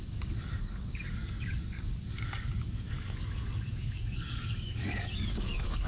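Small birds chirping in short groups, busier in the last couple of seconds, over a low steady rumble of wind on the microphone, with a few light knocks.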